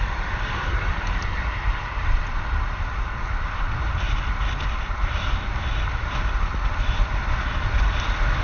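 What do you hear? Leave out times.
Wind buffeting the microphone of a camera on a moving road bike: a steady low rumble, with the hiss of the tyres rolling on asphalt.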